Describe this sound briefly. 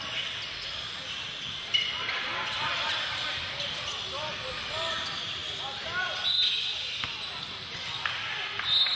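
Basketball game in a large echoing gym: a ball bouncing and being dribbled on the hardwood court, sneakers squeaking, and players and spectators talking in the background.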